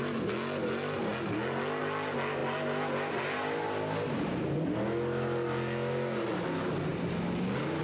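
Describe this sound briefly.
Pickup truck engine revving up and down, pushing through deep floodwater, over the steady rush and splash of water thrown up by the tyres.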